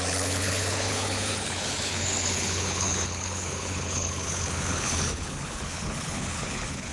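Antique farm tractors, a John Deere and a Farmall, driving past with their engines running in a steady low drone. A thin high whine rises and then falls over it and stops about four and a half seconds in.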